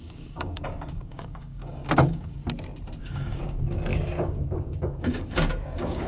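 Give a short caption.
Passenger lift travelling down.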